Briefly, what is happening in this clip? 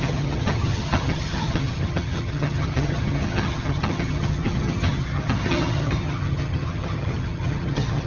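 Freight cars, tank cars and covered hoppers, rolling past close by: a steady rumble of steel wheels on rail with clickety-clack over the rail joints.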